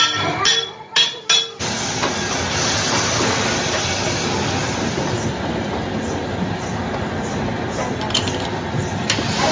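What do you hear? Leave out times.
Lathe turning a steel truck wheel rim: a steady hiss of the cutting tool on the spinning rim.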